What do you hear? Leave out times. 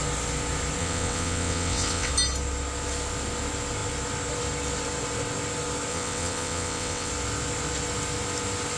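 A steady mechanical drone of running machinery with several held tones throughout.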